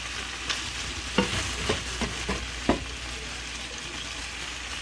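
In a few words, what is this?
stir-frying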